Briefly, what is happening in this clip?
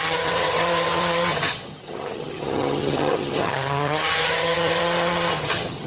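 BMW M3 DTM race car's V8 engine running stationary and being revved over and over.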